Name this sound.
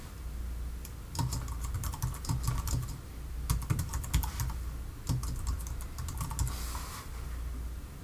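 computer keyboard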